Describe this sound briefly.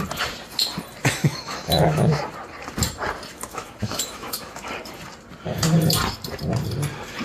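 Two Labrador retrievers play-fighting, growling in several short bouts, with short clicks and knocks of scuffling in between.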